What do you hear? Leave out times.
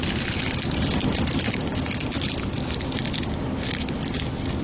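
Plastic packaging crinkling and crackling in irregular bursts as it is handled and opened to unwrap a new flexible shaft coupling.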